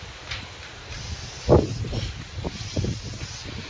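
Marker pen drawing on a flipchart pad: a run of short, uneven strokes under a low steady rumble.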